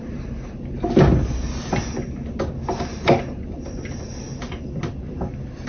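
KitchenAid tilt-head stand mixer being handled as its stainless steel bowl is twisted to free it from the base: metal clunks and rattles, with two louder knocks about one and three seconds in and lighter clicks between.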